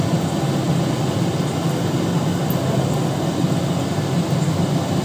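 Steady, even rushing drone of kitchen background noise, with no distinct clicks or knocks, while a pan of potato curry simmers on the stove.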